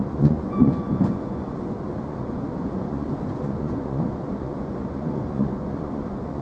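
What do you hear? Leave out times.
Steady running rumble heard inside a Chiltern Railways Class 165 diesel multiple unit travelling along the line.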